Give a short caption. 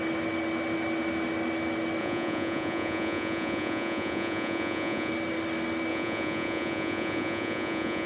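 Vacuum motor running steadily with a constant hum and whine.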